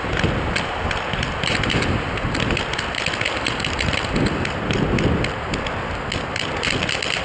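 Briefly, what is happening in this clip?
Paintball markers firing: scattered single pops.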